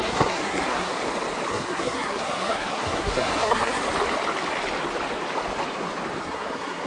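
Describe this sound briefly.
Shallow mountain stream rushing and splashing over rocks, a steady wash of water noise.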